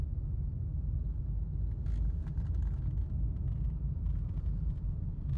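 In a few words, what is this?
car interior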